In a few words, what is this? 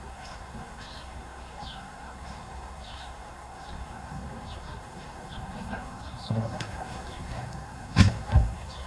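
bird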